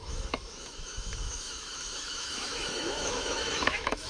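Radio-controlled model car running on a sandy dirt track, its tyres scrabbling over sand and grit, with wind rumbling on the microphone and a few sharp clicks.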